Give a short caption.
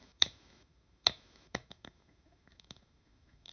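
Sharp plastic clicks from a gashapon vending-machine capsule being pried at by fingernails, its two plastic halves snapping against each other at the seam.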